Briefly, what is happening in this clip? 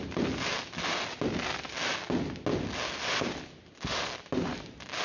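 Aerial fireworks display.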